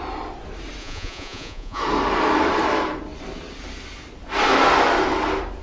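A man blowing up an orange party balloon by mouth: two long, loud blows of rushing breath, each about a second, with a fainter breath at the start.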